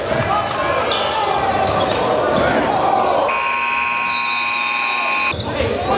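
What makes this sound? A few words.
scoreboard buzzer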